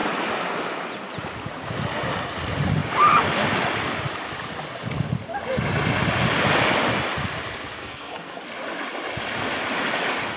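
Sea waves washing onto the beach, swelling and fading about every three to four seconds, with wind buffeting the microphone.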